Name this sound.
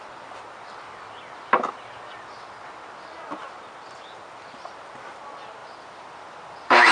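circular saw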